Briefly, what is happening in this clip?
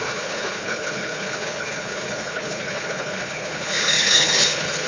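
Meat band saw running steadily, its blade cutting through lamb bone in three short bursts. A few sharp knocks come in between.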